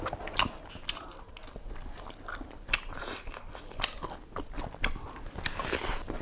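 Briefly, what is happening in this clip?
Close-miked eating sounds: wet chewing and lip smacking as rice and beef curry are eaten by hand, with soft squelches of fingers mixing rice and curry.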